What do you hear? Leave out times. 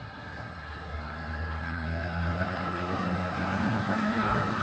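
Class 66 diesel-electric locomotive's engine drone growing steadily louder as it approaches and passes close by.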